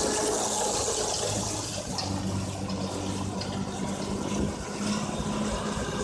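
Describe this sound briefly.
Fiat tractor of about 100 hp running steadily as it pulls a working manure spreader, with a hiss of manure being flung from the spreader.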